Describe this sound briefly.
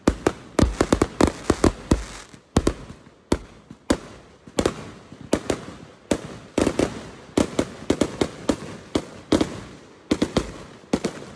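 Aerial fireworks display: a rapid, continuous string of bangs and crackles from shells bursting overhead.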